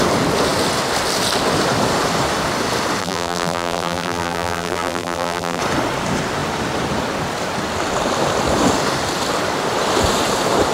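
Sea waves washing and breaking against shoreline rocks in a steady surf, with wind buffeting the microphone and a few soft bumps near the end.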